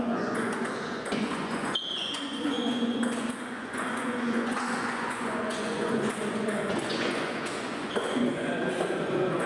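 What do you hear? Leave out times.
Table tennis ball clicking on the table and off the paddles during rallies: many short, sharp pings, with pauses between points. Voices talk in the background throughout, in a large hall.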